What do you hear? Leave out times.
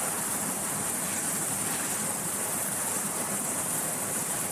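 Sikorsky S-61 helicopter running on the deck before lift-off, its turbine engines and turning rotors giving a loud, steady, high-pitched whine over a rushing noise.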